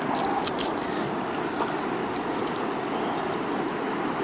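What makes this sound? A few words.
twigs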